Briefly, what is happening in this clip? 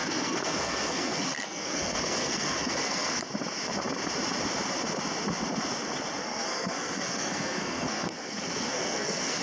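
Ocean surf breaking and washing up a sand beach.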